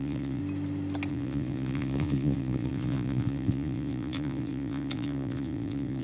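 Metal spoons and forks clinking and scraping against ceramic bowls and plates during a meal, in scattered light clicks with a busier clatter in the middle, over a steady low hum.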